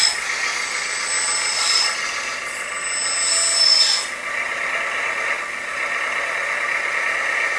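Sound module of a LESU 1/14 RC 6MDX dumper playing a steady engine-running sound, with a reversing beeper sounding roughly every two seconds that stops about four seconds in.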